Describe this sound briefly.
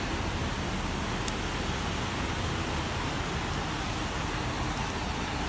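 Steady rain falling on streets mixed with city traffic on wet roads: tyres hissing through water and engines rumbling as cars pass.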